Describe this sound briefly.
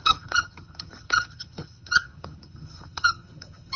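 Squeaker inside a plush teddy-bear dog toy being squeezed by hand.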